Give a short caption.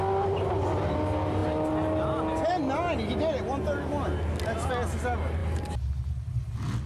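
Cammed 2006 Corvette Z06 V8 at full throttle on a quarter-mile drag pass.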